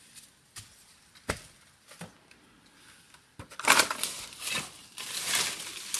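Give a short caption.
Dry twigs and dead leaves crackling and rustling in brush.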